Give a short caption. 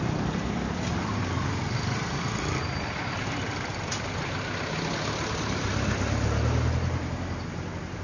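Street traffic: road vehicle engines running and passing, their rumble swelling and fading several times over a steady background hum.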